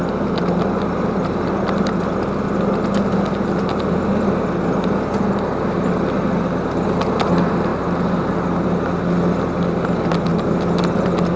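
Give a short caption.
An engine running steadily at an unchanging pitch, with small scattered clicks over it.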